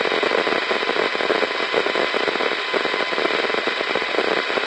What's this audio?
I recorded a radio that was on no particular station hence the static :)